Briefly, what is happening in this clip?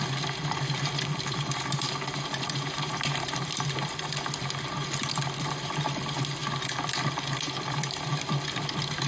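Fire crackling: a steady hiss with frequent irregular sharp pops and snaps, over a low steady hum.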